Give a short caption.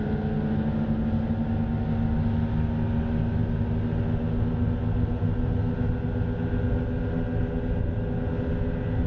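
Twin outboard motors on a Shark Cat boat running.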